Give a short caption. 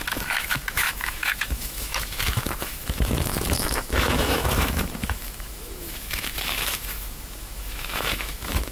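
Hands crushing and crumbling dried clumps of dyed Comet cleanser powder ("comet dust"): a dry, crisp crunching and crackling made of many small crunches.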